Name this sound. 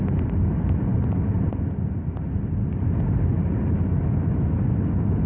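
car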